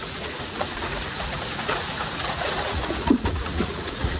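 Hail and heavy rain pelting down: a dense steady hiss with many small hard ticks of hailstones striking, and one louder knock about three seconds in.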